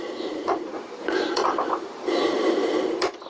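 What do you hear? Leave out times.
Rustling, with a few light clicks and clinks.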